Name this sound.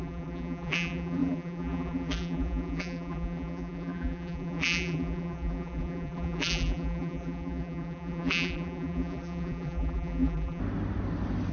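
hand snaps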